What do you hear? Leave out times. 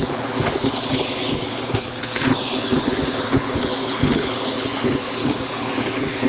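Vacuum cleaner running with its hose nozzle sucking up shredded paper, pom-poms, feathers and confetti from a carpet: a steady motor hum with a high whine, and constant crunchy clicking and rattling as debris is pulled into the hose.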